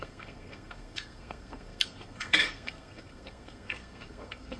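Close-miked chewing of a salad mouthful: soft wet mouth clicks with a few sharper clicks, the loudest about two and a half seconds in.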